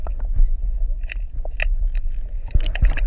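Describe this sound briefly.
Water sloshing and slapping against a boat hull, with irregular knocks and a steady low rumble.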